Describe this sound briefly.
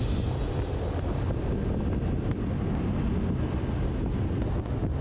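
Loud, steady wind rushing over the microphone of a motorcycle at riding speed, with the bike's running sound mixed in underneath.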